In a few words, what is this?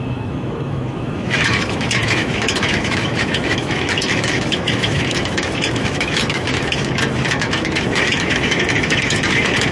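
film reel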